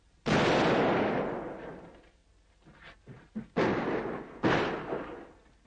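Artillery blasts during a siege: one about half a second in that fades slowly over more than a second, then two more close together near four and five seconds. A few small knocks come in the lull between them.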